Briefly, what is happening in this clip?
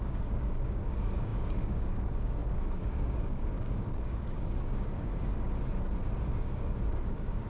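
Steady road noise of a car driving at highway speed: a constant low rumble that holds even for the whole stretch.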